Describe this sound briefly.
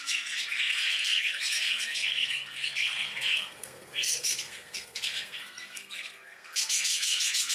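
Budgerigar chattering, a continuous stream of rapid squawks and chirps.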